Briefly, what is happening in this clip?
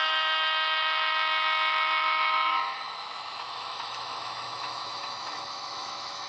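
HO scale model diesel locomotive's sound decoder blowing a multi-tone horn in the grade-crossing pattern: long, long, short, long. A steady engine sound from the decoder runs underneath and carries on after the last blast.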